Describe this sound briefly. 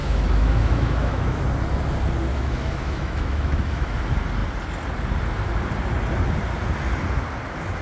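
Road traffic going by.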